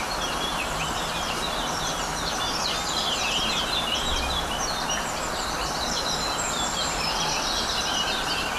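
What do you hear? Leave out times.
A dense chorus of birds chirping over a steady outdoor background hiss and rumble.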